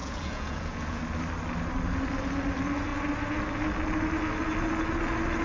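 A vehicle's motor running over a low rumble, its note climbing slowly and steadily in pitch as it gathers speed.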